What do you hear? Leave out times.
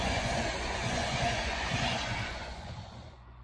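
A train passing close by at speed: loud wheel and rail noise with some clickety-clack.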